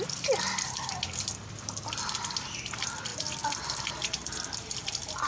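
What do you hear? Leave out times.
Water dripping and splashing in quick, irregular drops from a child's water toy.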